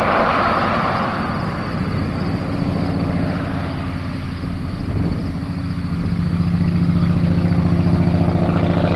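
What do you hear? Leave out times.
Diesel cattle truck (a long-nose semi tractor pulling a livestock trailer) approaching and going by on a highway.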